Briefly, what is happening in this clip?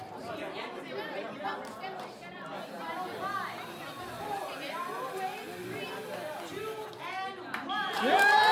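Crowd of spectators chattering, many overlapping voices.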